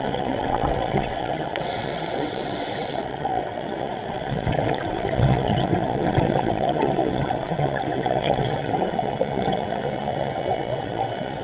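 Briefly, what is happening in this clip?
Underwater noise picked up by a GoPro in its waterproof housing during a scuba dive: a steady crackling, gurgling rush, with a few brief louder swells of bubbling from the divers' breathing.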